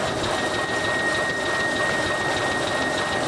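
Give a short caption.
Diesel engine of a TEM2 shunting locomotive running steadily while the locomotive is under way, with a steady high-pitched whine throughout.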